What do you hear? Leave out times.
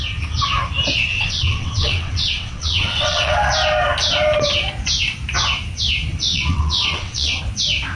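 A bird chirping over and over.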